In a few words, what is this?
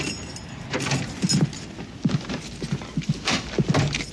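keys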